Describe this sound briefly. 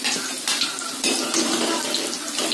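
Aloo kachoris deep-frying in hot oil in a kadhai on medium heat: a steady sizzle with crackles.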